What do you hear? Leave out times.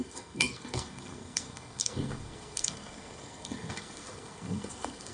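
Metal spoon clinking and scraping against a glass bowl as grated carrot salad is stirred and scooped: a handful of sharp, irregular clinks.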